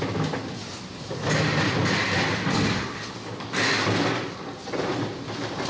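Rattling and clunking of a metal stretcher trolley being pushed and handled, with two sharp knocks about three and four seconds in.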